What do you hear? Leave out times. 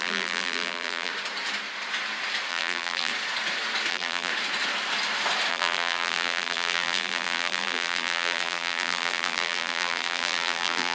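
Model train running on a layout: the wheels and cars clatter and click steadily over the track.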